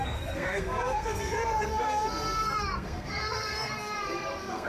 Den Haag, Nederlands - Den Haag station
Den Haag station. One person playing the station piano.